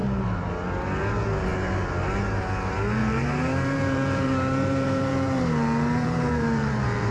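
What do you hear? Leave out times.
Snowmobile engine running hard under load in deep powder snow.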